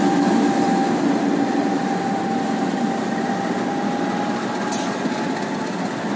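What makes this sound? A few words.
locomotive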